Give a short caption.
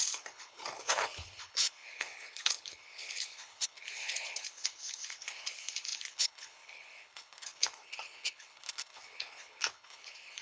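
Irregular clicks, taps and rustling of toy figures and a doll being handled and moved about on a plastic toy play set.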